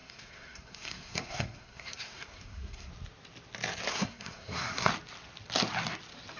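A knife cutting through a raw head of white cabbage on a wooden chopping board: a series of irregular crisp crunches as the leaves split, the sharpest ones near the end.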